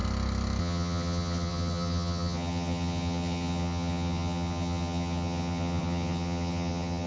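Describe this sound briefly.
Small portable gasoline-engine water pump running steadily, pumping water out of a pond.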